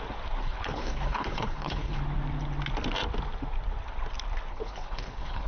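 Wind rumbling on the microphone aboard a small fishing boat, with scattered sharp knocks and taps. A steady low hum runs from about a second in to about three seconds in.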